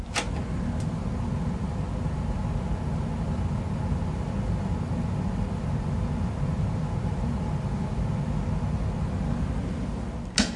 Sound effects > Objects / House appliances
HVAC Closet Door Open and Close
An HVAC closet door is opened, revealing the loud sound of the system running, and then the door is closed.